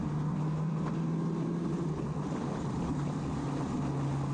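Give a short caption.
Motorcycle engine running at road speed, heard from the bike carrying the camera, over a steady rush of noise.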